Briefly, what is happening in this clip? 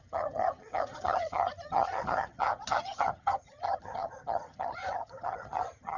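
A dog barking rapidly, over and over without a pause, with people shouting over it.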